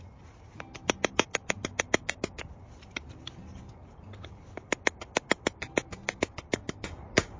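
Hammer tapping a steel punch against the base of a ceramic teacup to knock a drainage hole through it. The taps come in quick runs of about five a second with short pauses between, and one harder strike comes near the end.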